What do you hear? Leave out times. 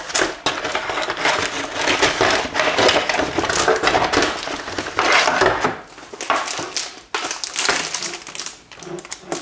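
Keyboard packaging crinkling and rustling under continuous handling, with a few short pauses, as a tightly packed keyboard is worked out of its box.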